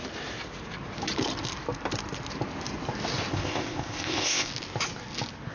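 Scattered small clicks and taps of a half-inch drive ratchet turning out the gear oil drain plug on a Ford 555 backhoe, with one sharper click about a second in.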